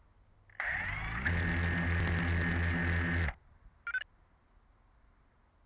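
FPV quadcopter's brushless motors spinning up with a rising whine about a second in, running steadily and loudly at idle for about two and a half seconds, then cutting off suddenly as they are disarmed. A brief high chirp follows shortly after.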